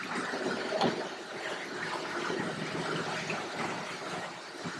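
Chamberlain LiftMaster Professional half-horsepower garage door opener running steadily as it lowers a sectional garage door, with one sharp knock about a second in. The sound eases off near the end as the door closes.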